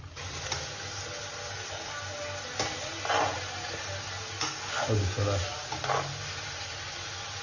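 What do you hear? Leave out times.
Sliced onions, green peppers and meat frying in hot oil in a nonstick pot with a steady sizzle, while a metal spoon stirs them, knocking and scraping against the pan again and again.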